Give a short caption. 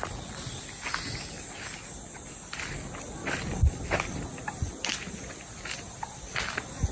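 Insects chirping steadily at a high pitch, with footsteps crunching over dry ground and brush and scattered twig snaps.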